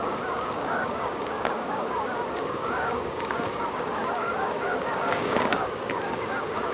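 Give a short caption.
A large flock of snow geese calling on the water: a continuous chorus of many overlapping high, nasal honks.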